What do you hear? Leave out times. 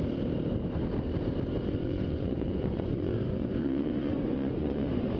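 Close-up sound of a 350cc single-cylinder four-stroke enduro motorcycle ridden hard over rough dirt, its engine revving up and dropping back again and again, with a heavy rush of wind and ground noise on the microphone.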